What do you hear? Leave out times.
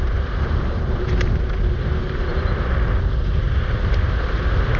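Wind rushing over the microphone and road rumble while riding a Kugoo G-Booster electric scooter.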